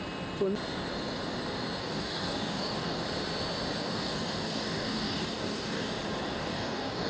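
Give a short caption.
A twin-engine jet airliner's turbofans run at low, taxiing power: a steady rush with a thin high whine held on one pitch.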